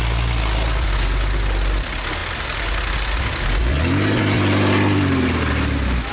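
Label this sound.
bulldozer engine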